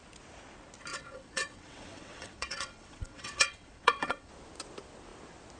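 Metal lid clinking against a small metal camping pot as it is set on, a handful of short ringing clinks in the middle, the last two the loudest.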